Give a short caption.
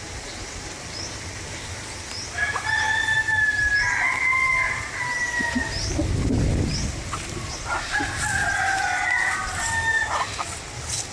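Roosters crowing, three crows spread through the stretch.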